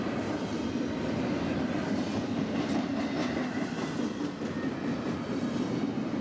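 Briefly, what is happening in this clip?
Double-stack intermodal well cars of a freight train rolling past close by: a steady loud rumble of steel wheels on rail.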